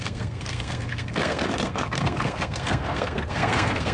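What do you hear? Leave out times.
Handling noises of farm chores: rubber boots crunching on straw and a paper feed sack rustling, with many small knocks and clicks.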